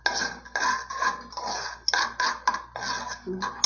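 Metal spoon scraping and clinking against the bottom and sides of an aluminium saucepan in quick repeated strokes, about three a second, while stirring crystal sugar that is melting into caramel with small lumps still in it.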